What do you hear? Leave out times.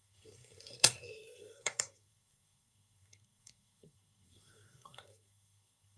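Cordless electric precision screwdriver running in three short bursts, each spinning up, holding a steady whine and winding down, as it backs out the laptop battery's screws. Sharp clicks and knocks of the tool and parts being handled fall between the runs.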